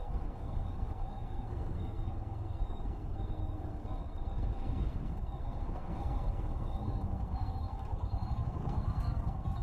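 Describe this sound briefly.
Royal Enfield Himalayan's 411 cc single-cylinder engine running steadily as the motorcycle rides along, mixed with a constant rush of wind and road noise.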